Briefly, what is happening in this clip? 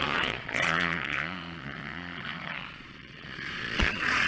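Motocross dirt bike engine revving hard, heard through a helmet camera, in several short clips cut together.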